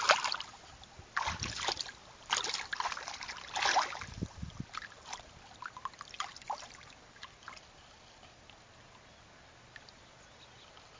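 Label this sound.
water splashing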